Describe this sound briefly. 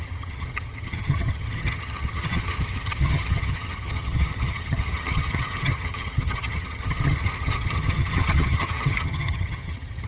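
Old Specialized FSR full-suspension mountain bike ridden fast down a dirt trail: wind rushing over the microphone, tyres rumbling on the dirt, and the bike rattling, with sharp knocks over bumps, several of them louder.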